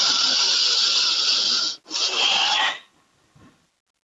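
A person breathing audibly while holding a yoga pose: one long, hissy breath of about two seconds, then a shorter breath after a brief pause.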